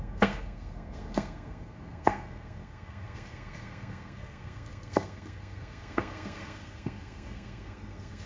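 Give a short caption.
Cleaver slicing fresh red chilies on a thick round wooden chopping board.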